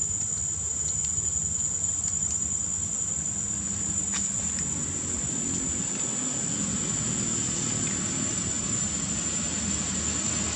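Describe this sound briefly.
Steady high-pitched drone of insects, unbroken.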